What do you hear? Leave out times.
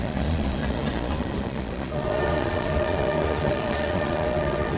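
Horn of a CSX GE ES40DC diesel locomotive sounding for a grade crossing: a long blast, a very short one.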